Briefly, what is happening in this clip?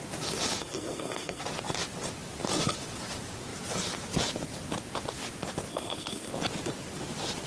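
Soft rustling and scattered clicks of fingers working fabric loops over and under on a potholder loom.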